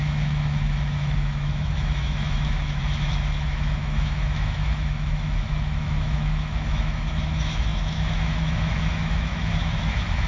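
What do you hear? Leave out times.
Steady road and wind noise from a vehicle driving at speed on a paved road, heavy with rumble.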